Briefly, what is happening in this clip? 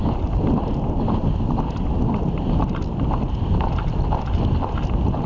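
Heavy wind buffeting on a camera microphone carried on horseback, a dense low rumble.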